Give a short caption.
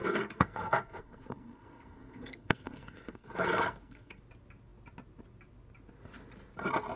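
Small clicks and rattles of a circuit board and hand tools being handled while a capacitor is fitted and soldered in.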